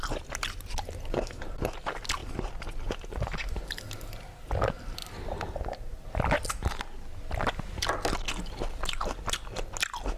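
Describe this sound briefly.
Close-miked eating sounds: a continuous run of crisp crunching, biting and chewing, as the coloured contents of syringe-shaped tubes are pushed into the mouth and eaten.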